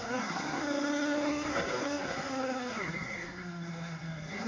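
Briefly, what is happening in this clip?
The electric motor and drivetrain of a radio-controlled Traxxas car whine, picked up close by a camera mounted on the car. The pitch rises and falls several times as the car speeds up and slows down, and holds high for long stretches.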